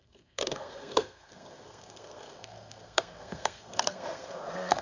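A blade slicing along the taped seam of a long, flat cardboard box: a scratchy rasp with cardboard crinkling, broken by several sharp clicks and taps.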